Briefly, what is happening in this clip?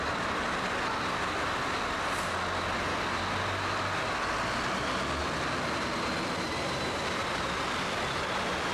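Scania V8 truck engine with open exhaust pipes running steadily at low revs inside a tunnel.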